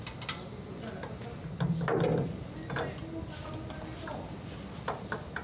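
Irregular sharp metallic clicks and ticks as pliers grip and turn a nut on a steel gate's bolt.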